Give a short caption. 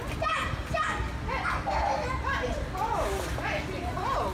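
Indistinct chatter of children and adults in the background over a steady low rumble.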